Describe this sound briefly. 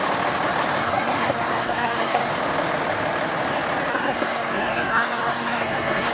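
Diesel engine of a heavy articulated truck running as it is manoeuvred, with voices in the background.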